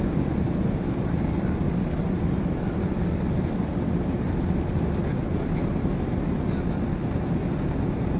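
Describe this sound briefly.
Steady low rumble heard inside the cabin of an Airbus A350 taxiing, its Rolls-Royce Trent XWB engines running at low thrust, even in level throughout.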